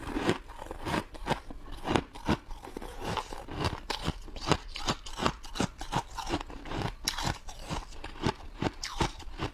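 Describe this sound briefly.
Close-miked biting and chewing of hard white ice.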